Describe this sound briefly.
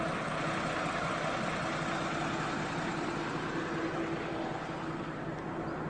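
Vehicle engine running steadily with tyre and road noise on a dirt road.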